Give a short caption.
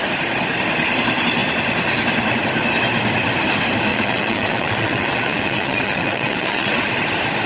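Freight train cars rolling steadily past on the track: a continuous rolling noise of wheels on rail, with a steady high-pitched tone over it.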